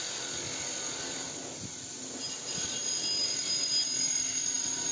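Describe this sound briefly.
Bench grinder's wire wheel spinning, with a rusty steel axe head held against it to strip the rust.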